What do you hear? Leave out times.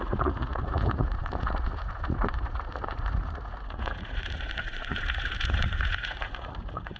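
Muffled underwater rumbling and gurgling heard through a submerged camera.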